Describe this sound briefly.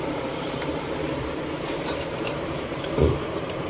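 Small screwdriver clicking and scraping as it turns out screws on the underside of a Dell Latitude E5420 laptop, with scattered taps of screws and parts handled on a hard table.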